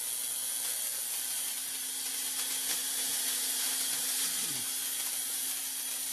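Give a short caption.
Lakhovsky multiple wave oscillator running at full power on battery and inverter, its spark gap giving a steady loud hiss over a low steady hum.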